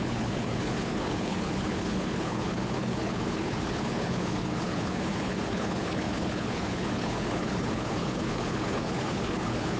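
Steady low drone of engines running inside a ferry's enclosed steel vehicle deck.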